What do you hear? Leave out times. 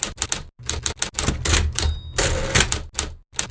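Manual typewriter being typed on.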